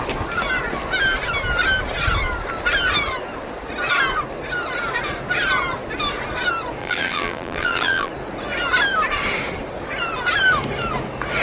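Birds calling: a quick, overlapping run of short falling calls that keeps going, faint over a low rush of noise.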